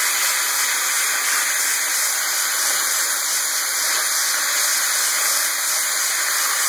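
Vegetables sizzling steadily in hot olive oil and beef juices in a cast-iron skillet.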